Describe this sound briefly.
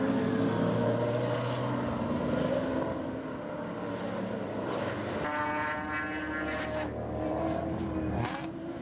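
Sports sedan race cars with big V8 engines running hard through corners, their engine note rising and falling in pitch as they accelerate, shift and lift off.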